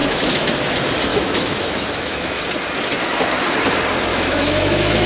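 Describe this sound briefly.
Land Rover Series II engine and drivetrain running on the move, heard from the cab.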